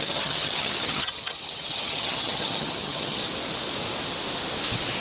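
Steady rushing of flowing creek water, with a few light clicks about a second in and again near the end.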